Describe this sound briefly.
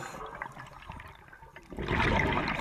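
A scuba diver breathing through a regulator underwater.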